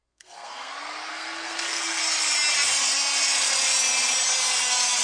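Electric cutoff tool spinning up about half a second in, its motor whine rising, then its abrasive wheel grinding through a thin sheet-metal PCI slot cover plate held in a vise: a loud, hissing cut over the steady motor whine. Just before the end the cut stops and the motor starts to wind down.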